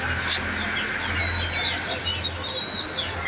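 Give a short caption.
Small birds chirping: many short, quick, downward-sweeping chirps, repeated over and over.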